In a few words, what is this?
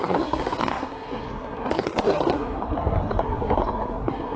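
fireworks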